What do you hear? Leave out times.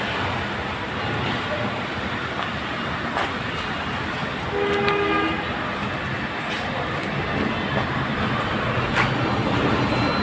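Steady rumble of heavy vehicle noise.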